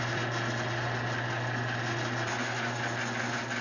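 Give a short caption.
Benchtop mill-drill running steadily.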